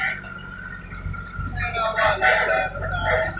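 Diesel engine of a JCB backhoe loader running steadily while it digs, with a rooster crowing over it in the second half, one long call that is the loudest sound.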